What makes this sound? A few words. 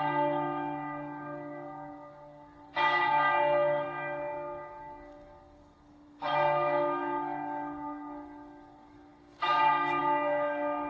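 church bell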